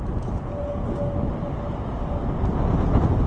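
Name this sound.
tornado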